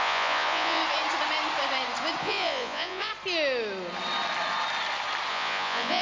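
Large arena audience cheering, with loud whoops and shouts sliding down in pitch rising over the crowd from about two seconds in.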